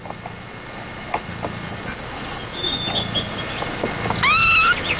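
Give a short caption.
Young kittens mewing again and again, short high cries that rise and fall in pitch, some of them loud, over a low steady hum.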